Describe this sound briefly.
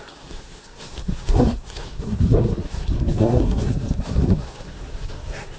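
A bicycle ridden over snow, heard from a handlebar-mounted camera: wind rumbling on the microphone and the tyres crunching through snow, with the bike jolting over bumps.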